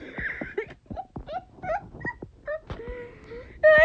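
A person laughing helplessly and breathlessly: breathy wheezes at first, then short, high, squeaky sounds and a longer held note near the end.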